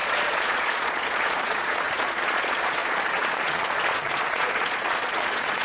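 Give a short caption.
Concert audience applauding, a dense steady clapping.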